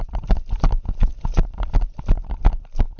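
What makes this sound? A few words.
footsteps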